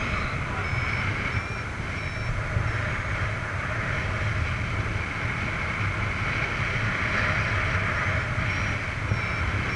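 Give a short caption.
Airflow rushing over a paraglider's on-board camera in flight, a steady wind noise with a low rumble.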